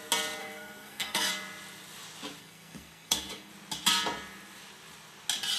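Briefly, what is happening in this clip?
Beef rendang being stirred in a pot.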